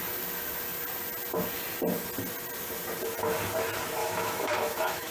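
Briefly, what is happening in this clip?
Wooden dowel being test-fitted into drilled holes in a cedar table top.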